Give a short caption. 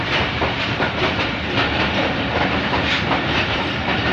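Diesel train running along the track, heard from inside the locomotive cab: a steady engine drone with wheels clacking over the rails.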